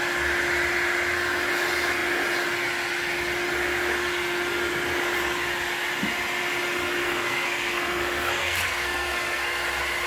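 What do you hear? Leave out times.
Handheld heat gun running steadily, its fan blowing air with a constant motor hum as it warms vinyl wrap film.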